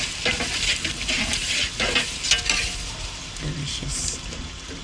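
Chopped chicken frying and sizzling in a pan while a spoon stirs and scrapes through it in a few irregular strokes that die down after about three seconds.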